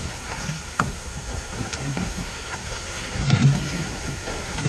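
Choppy lake water lapping against a boat hull, with wind on the microphone. Two louder low thumps come about three and a half seconds in and again near the end.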